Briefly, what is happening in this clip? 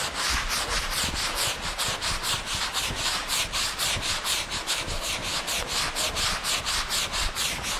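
Blackboard eraser wiping chalk off a chalkboard in rapid back-and-forth strokes, a steady dry scrubbing.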